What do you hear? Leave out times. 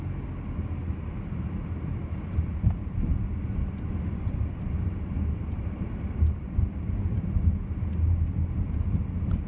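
Low road and engine rumble heard from inside a moving car.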